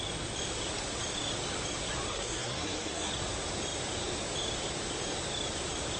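Cricket chirping faintly: short, evenly spaced chirps about twice a second over a steady background hiss.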